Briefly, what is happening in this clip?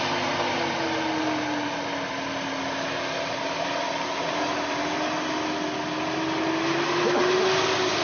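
Off-road 4x4's engine running under changing throttle, its note rising and falling as it drives.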